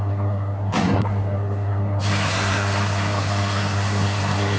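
A sharp knock about a second in, then a steady hiss as water from a kettle is poured onto a hot baking tray in the oven and flashes to steam, the steam that gives the bread its crust.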